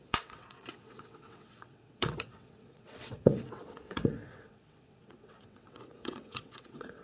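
Handling noise while undoing a plastic appliance housing: a few separate clicks and short knocks from a screwdriver and the plastic base of a milk frother as its Phillips screws are worked loose.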